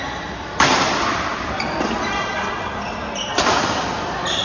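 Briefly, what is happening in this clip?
Badminton rally.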